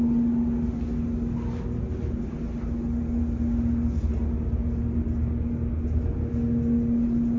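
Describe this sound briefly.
1992 Schindler hydraulic elevator's pump motor humming with one steady low tone that swells and fades in loudness as the car travels up, over a low rumble.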